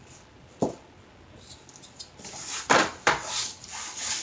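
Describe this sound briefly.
Small plastic diamond-painting drills rattling and pouring through a plastic funnel tray into small plastic storage containers, with light clicks and taps as the containers and tray are handled on a table. The sound is faint.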